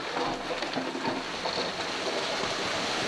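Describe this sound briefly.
A heavy diesel machine's reversing alarm beeping steadily over its running engine.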